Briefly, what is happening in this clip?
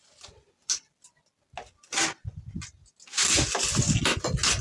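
Pliers clicking and scraping on the aluminium crimp tabs of a radiator header as they are bent over to hold a new plastic top tank.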